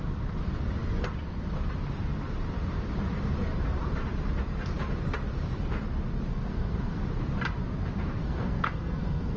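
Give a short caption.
Moving walkway running in a tiled underground passage: a steady low mechanical rumble, with faint scattered clicks over it.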